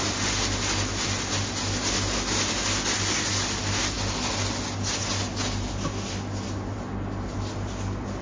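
Thin red plastic bag crinkling and rustling as a gloved hand squeezes and handles it, dying away about five and a half seconds in. A low steady hum runs underneath.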